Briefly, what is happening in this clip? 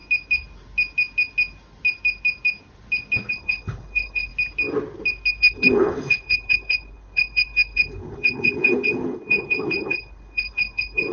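DJI Inspire 1 remote controller beeping steadily while its firmware installs.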